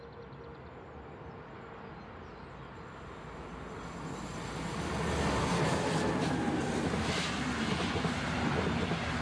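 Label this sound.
train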